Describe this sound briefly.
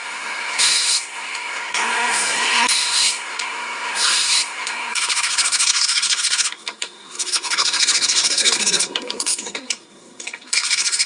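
Hand frame saw rasping through a wooden board in quick repeated strokes.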